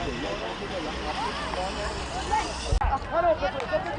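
Outdoor sports-field ambience: distant voices of players and spectators calling, over a steady low rumble. The sound changes abruptly about three seconds in, with louder voices and a sharp click.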